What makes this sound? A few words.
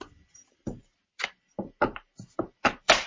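whetstone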